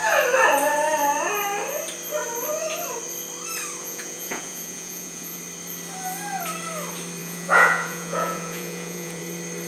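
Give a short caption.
Drawn-out, wavering animal howls.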